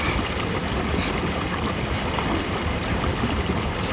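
Small boat under way on open water, its motor running under heavy wind rumble on the microphone.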